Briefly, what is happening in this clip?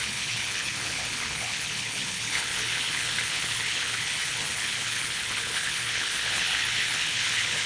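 Chopped raw bacon frying in a stainless steel frying pan, rendering in its own fat with a steady hissing sizzle.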